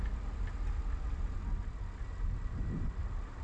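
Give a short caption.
A car on the move.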